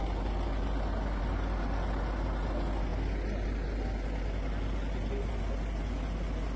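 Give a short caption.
Truck crane's engine running steadily during the recovery of an overturned truck, a constant low, even drone.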